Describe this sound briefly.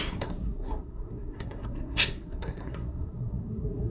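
Steel angle bar and a hacksaw clanking and knocking against a cast-iron bench vise as the cut piece is handled and taken out.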